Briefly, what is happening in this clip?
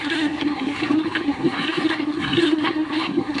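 Milk squirting from a cow's teats into a metal bucket during hand milking, a steady hiss.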